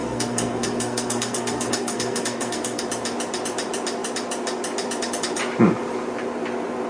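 Fast, even mechanical ticking, about nine clicks a second, that stops abruptly a little before the end, over a steady low hum.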